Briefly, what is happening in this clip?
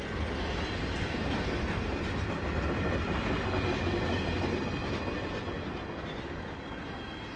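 Double-stack intermodal well cars of a slow freight train rolling past, steel wheels clicking over rail joints under a steady rumble, with thin high wheel squeal in the background.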